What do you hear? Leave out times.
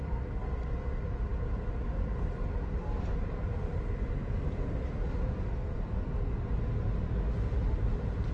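Steady low rumble and hum of a large store's indoor ambience, with faint voices in the background and a few small clicks.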